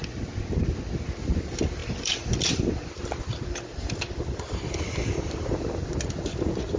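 Handling noise at a workbench as test leads and the radio's chassis are moved about: a steady low rumble with a few sharp clicks, two of them close together a little over one and a half seconds in. The radio itself makes no sound because it is dead.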